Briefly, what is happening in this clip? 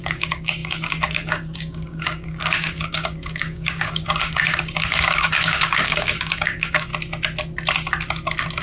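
Fast typing on a backlit mechanical keyboard.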